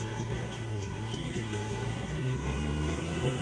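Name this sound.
vehicle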